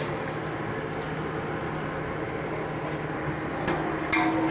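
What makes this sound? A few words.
sizzling oil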